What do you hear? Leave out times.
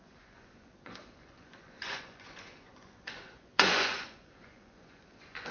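Metal clamps being worked loose and taken off a glued plywood panel, with four sharp clanking knocks, two of them ringing briefly, and lighter clicks in between.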